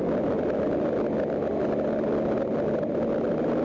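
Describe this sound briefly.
Motor vehicle driving along a gravel road: a loud, steady rumble of tyres on gravel and wind on the microphone.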